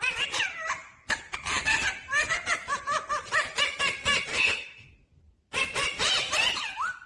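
Rose-ringed parakeet chattering: a quick run of short warbling chirps, about five a second, that breaks off briefly about four and a half seconds in and then starts again.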